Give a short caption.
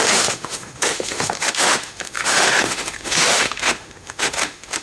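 Asphalt roofing shingles and aluminum flashing being handled and set in place.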